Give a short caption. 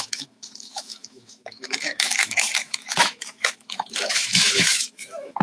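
Clear plastic shrink-wrap being torn and crumpled off a trading-card box: spells of crinkling and crackling with a few sharp clicks between them.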